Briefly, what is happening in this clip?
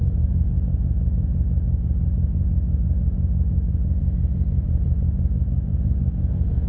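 BMW E39 M5's S62 V8 idling steadily through a custom exhaust, heard close to the quad tailpipes. The deep, even rumble echoes off the concrete of an underground car park.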